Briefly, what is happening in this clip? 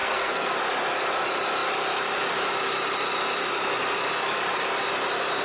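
Small engine of a ride-on pesticide sprayer running steadily and loud, close by.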